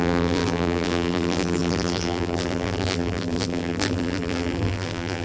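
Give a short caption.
A motor vehicle passing and moving off: its engine hum stays steady while growing fainter.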